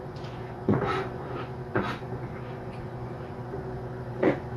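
Handling noise from a cheap handheld microphone being pulled apart by hand: a knock about a second in, another at two seconds, then a sharp, loud click near the end.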